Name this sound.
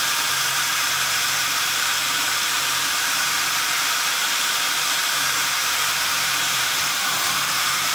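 electric drill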